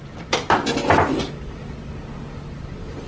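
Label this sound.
sandpaper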